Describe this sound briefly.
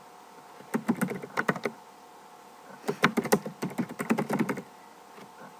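Typing on a computer keyboard, keys clicking in three short spurts with pauses between.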